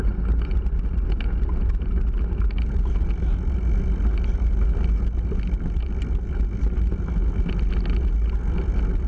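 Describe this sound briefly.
Steady wind rumble on the microphone of a bike-mounted action camera riding along a gravel track. Under it are the hiss of tyres on gravel and faint scattered rattles from the bike.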